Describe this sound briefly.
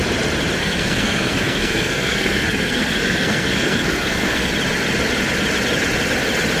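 Military helicopter's turbine engines and rotor heard from inside the cabin with the side door open: a loud, steady rumble and rush with a constant high whine.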